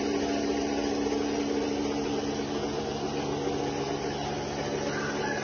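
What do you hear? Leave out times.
Milking machine's engine-driven vacuum pump running steadily, a constant even hum with no change in speed.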